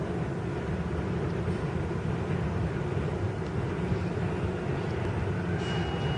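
New York City Subway R142A train approaching through the tunnel, a steady low rumble. A short high steady tone sounds near the end.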